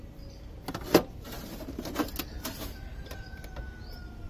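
Hands working the battery compartment of an electric motorcycle: a few sharp clicks and knocks, the loudest about a second in, over a steady low rumble, with a faint thin whine sliding slightly down near the end.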